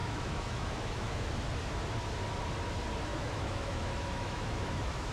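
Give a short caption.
Loud, steady hiss-like noise spread evenly from low to high pitch, with a faint high steady tone running through it.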